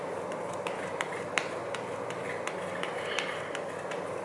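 Cushion-compact sponge puff patting foundation onto the back of a hand: a string of soft, irregular taps, about three a second, over steady room hiss.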